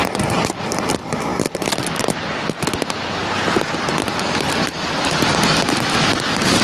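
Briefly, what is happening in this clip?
Heavy rain, with drops landing close to the microphone as a dense run of irregular sharp taps over a steady rushing hiss.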